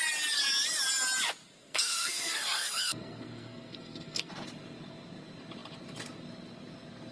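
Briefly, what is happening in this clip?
A pneumatic cut-off wheel whines at high pitch as it cuts through two overlapping layers of quarter-panel sheet metal, its pitch sagging and wavering under load.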